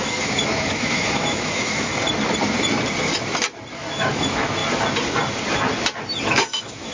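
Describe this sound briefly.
Steam locomotive drifting along the rails without throttle, heard from inside the cab: a steady hiss of steam mixed with rolling noise.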